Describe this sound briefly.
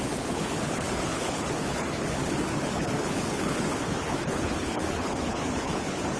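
Rough sea surf breaking and washing onto the shore: a steady, even rush of noise with no pauses.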